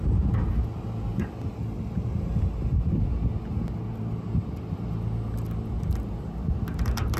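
Steady low hum of a running air-conditioning unit, with a few light metal clicks: one about half a second in, one at about a second and a half, and a quick cluster near the end.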